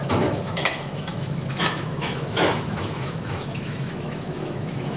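Kitchen clatter: dishes and cutlery clinking several times over the first three seconds, over a steady background hiss.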